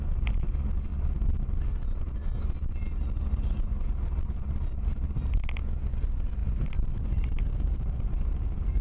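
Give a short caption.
Renault Megane 1.5 dCi four-cylinder turbodiesel and road rumble heard inside the moving car's cabin: a steady low drone, with a few faint clicks now and then.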